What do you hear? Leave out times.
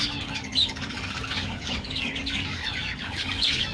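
Aviary birds chirping and chattering.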